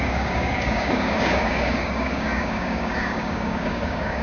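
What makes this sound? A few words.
engine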